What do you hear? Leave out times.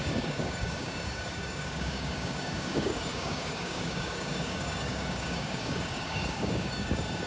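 Steady jet-turbine roar and whine from airliners on the airport apron, with several thin high tones held throughout. A few sharp knocks stand out.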